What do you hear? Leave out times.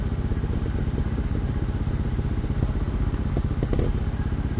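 Trials motorcycle engine idling steadily.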